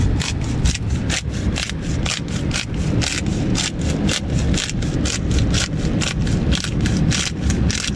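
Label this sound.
pepper grinder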